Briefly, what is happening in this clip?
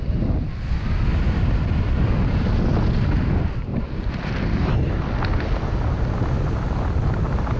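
Airflow buffeting the camera microphone in flight under a tandem paraglider.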